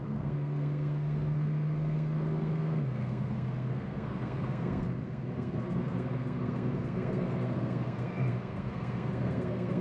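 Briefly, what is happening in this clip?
BMW M4 F82's S55 twin-turbo inline-six with a REMUS exhaust, heard from inside the cabin while accelerating.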